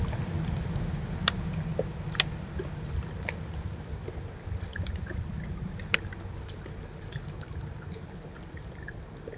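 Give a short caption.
Raccoons foraging and chewing birdseed right at the microphone. A low close-up rustle slowly fades, and now and then comes a sharp crunch of seed being cracked.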